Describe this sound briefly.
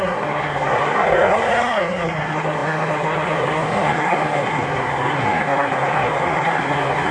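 FPV racing drone's motors and propellers whining steadily. The pitch rises and falls with the throttle, swinging up sharply a couple of times as the drone manoeuvres.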